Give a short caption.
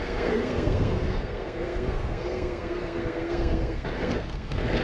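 Wind buffeting the camera microphone as a mountain bike rolls fast along a paved road, with the tyres running on the tarmac underneath.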